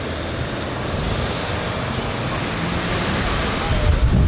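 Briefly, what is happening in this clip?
Cars driving away, their engines revving up as they accelerate.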